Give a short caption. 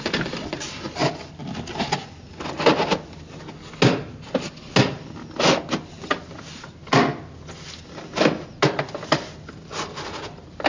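Irregular clicks, taps and rubbing of small hard objects being handled close by, with one heavier knock late on.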